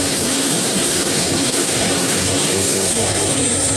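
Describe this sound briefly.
Basler BT-67's two Pratt & Whitney Canada PT6A-67R turboprop engines running at taxi power: a high turbine whine over the propellers' hum.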